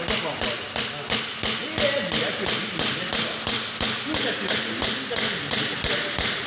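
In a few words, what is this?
hammer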